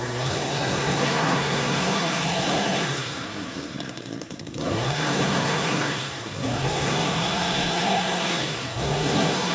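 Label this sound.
brush cutter engine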